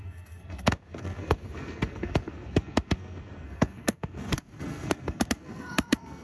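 Fireworks display going off: a rapid run of sharp bangs and cracks, one after another, starting about half a second in.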